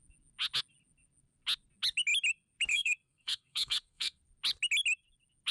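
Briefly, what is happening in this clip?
Sooty-headed bulbul (kutilang) singing vigorously: loud, quick phrases of short chattering notes, one after another with brief gaps between them.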